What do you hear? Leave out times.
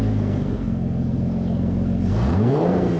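Car engine running and being revved: its pitch rises and falls slowly several times.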